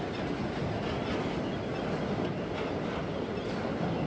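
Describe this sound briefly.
Freight train of loaded double-deck car-carrier wagons rolling past close by, its wheels rumbling and clattering on the rails in a steady, loud stream.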